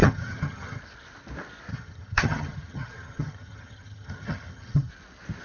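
Pillows being swung and striking in a pillow fight: a run of irregular soft thumps and whacks, three of them louder than the rest.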